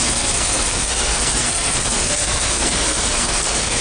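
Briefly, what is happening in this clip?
Graphite pencil scratching on sketchbook paper in hatching strokes as a drawing is shaded, over a steady hiss.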